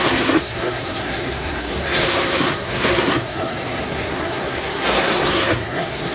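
Vacuum cleaner running with a steady hum while its hose nozzle is drawn along a dog's fur; the suction rushes louder in about five strokes as the nozzle passes over the coat.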